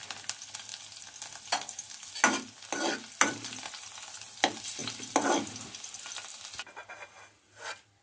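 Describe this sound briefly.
Ginger juliennes and green chillies sizzling in hot mustard oil in a steel kadhai, stirred with a steel ladle that knocks and scrapes against the pan again and again.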